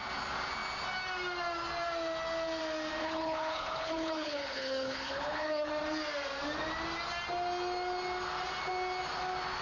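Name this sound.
router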